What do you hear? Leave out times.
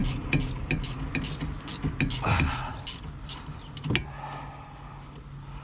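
Ratchet spanner clicking in irregular runs as it turns the 17 mm nut off the lower ball-joint stud of a front anti-roll bar drop link. The nut is coming undone easily.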